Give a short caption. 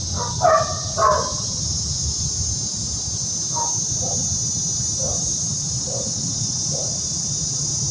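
Dog shut alone in a room with the window open, barking repeatedly.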